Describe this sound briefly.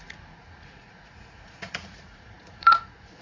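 Scattered clicks and knocks of objects being handled.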